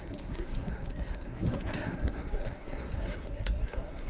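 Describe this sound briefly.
Bicycle riding along a city street: wind buffeting the microphone and a low rumble of tyres on the road, with a few sharp clicks and rattles from the bike.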